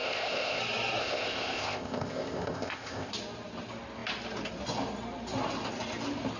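Ice cubes poured from a scoop into a plastic cup: a rattling pour that stops about one and a half seconds in, followed by a few separate clinks and knocks as stray cubes are dropped and handled. A steady low hum runs underneath.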